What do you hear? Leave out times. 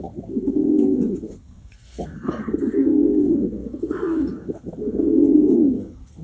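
Domestic pigeons cooing over and over.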